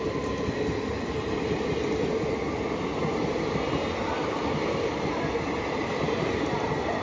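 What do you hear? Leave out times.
Passenger coaches of an Indian Railways express train running past close by, a continuous rumble of wheels on rail.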